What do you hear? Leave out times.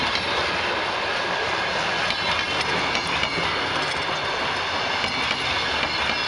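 Sr1 electric locomotive hauling a passenger train past.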